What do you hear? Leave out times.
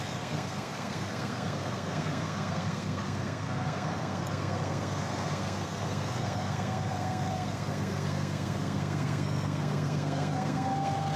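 Articulated lorries driving past one after another on wet tarmac: diesel engines running with tyre noise from the wet surface.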